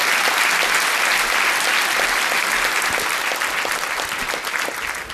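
Audience applauding, dense clapping that thins out near the end.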